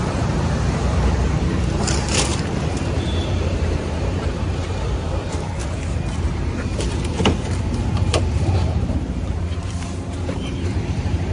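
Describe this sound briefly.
Steady motor-vehicle engine and road noise, a low rumble with a few faint clicks scattered through it.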